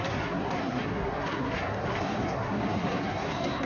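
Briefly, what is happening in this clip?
Freight cars of a manifest train (centerbeam flatcars and tank cars) rolling past at steady speed: a continuous rumble of steel wheels with clickety-clack over the rail joints and a few brief high squeals from the wheels.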